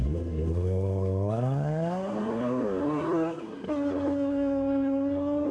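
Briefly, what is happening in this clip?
Hyundai Genesis Coupe 3.8 V6 with headers, test pipes and a catback exhaust that keeps its mufflers.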